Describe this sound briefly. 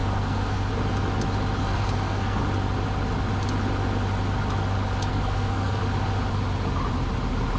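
Piston engine and propeller of a small single-engine plane, heard from inside the cabin: a loud, steady drone.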